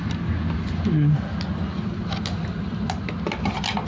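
Scattered small clicks and taps of hard plastic as a toy RC jeep's battery cover is pushed into place and the toy is handled.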